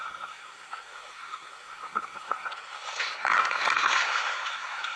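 Thin stream of water trickling down a rock chute, then a loud splash about three and a half seconds in as a person slides down the chute into the pool below. Churning water follows the splash.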